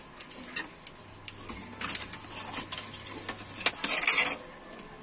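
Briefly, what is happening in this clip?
Light clicks and taps of a power-supply circuit board being handled and turned over on a workbench.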